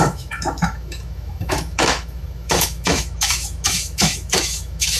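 Irregular sharp clicks and taps of hand tools and small parts being picked up and set down on a workbench, about a dozen, the loudest at the very start.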